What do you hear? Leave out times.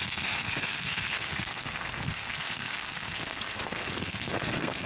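Canned tomatoes tipped into a hot frying pan of onions over a wood fire.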